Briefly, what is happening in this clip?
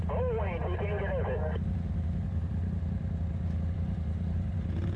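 Polaris RZR side-by-side engine idling steadily, heard from inside the cab.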